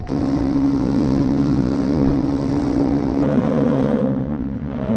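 A small boat's outboard motor running under way, with wind noise on the microphone. The engine's steady tone drops a little about three and a half seconds in and again near the end.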